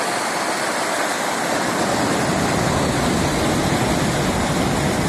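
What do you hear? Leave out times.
Fast mountain creek rushing over rocks in white-water rapids and cascades: a steady, loud rushing of water.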